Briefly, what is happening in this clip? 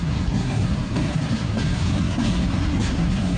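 Freight cars (gondolas and covered hoppers) rolling past on the adjacent track: a steady low rumble of steel wheels on rail, with clickety-clack over the rail joints.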